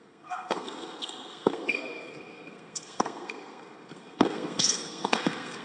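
Tennis serve and rally on an indoor hard court: sharp racket strikes on the ball, the first about half a second in and then roughly one a second, with shoes squeaking on the court between shots.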